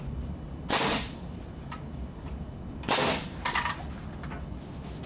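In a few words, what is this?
nail gun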